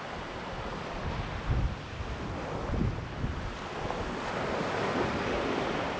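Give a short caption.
Small ocean waves breaking and washing up a sandy, rocky beach.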